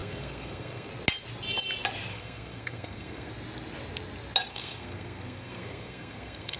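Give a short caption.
Stainless steel spoon clinking against a steel bowl and plate while dry puffed-rice bhel is scooped over. There are a few separate clinks.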